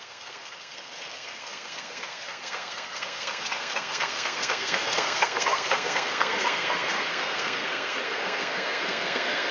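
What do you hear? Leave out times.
Victorian Railways D3 class steam locomotive and its wooden carriages passing on the line, growing louder as the train approaches. The wheels click rapidly over the rail joints as the carriages roll by.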